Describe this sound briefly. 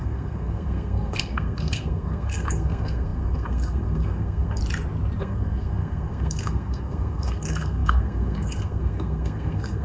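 A person chewing mouthfuls of a chili-topped hot dog and bun, with irregular wet mouth clicks, over a steady low hum.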